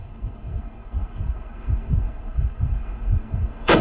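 Low, muffled heartbeat-like thudding, about three beats a second and slowly building, then near the end a single sharp report as an AirForce Texan .50-calibre PCP air rifle fires.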